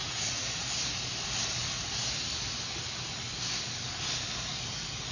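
Spray bottle misting water onto hair: a steady fine hiss with slight repeated swells, wetting the hair before styling.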